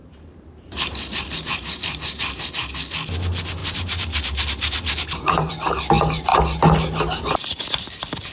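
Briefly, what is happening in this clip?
Brass lighter part being scrubbed with a brush in soapy water.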